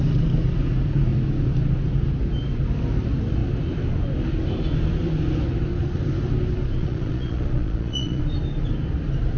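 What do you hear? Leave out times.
Steady low rumble of city street traffic.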